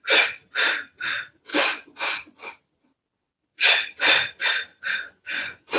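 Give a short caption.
A person's short, sharp breaths puffed in and out in quick runs of about ten, three runs with brief pauses between: the staccato breathing of the Pilates hundred.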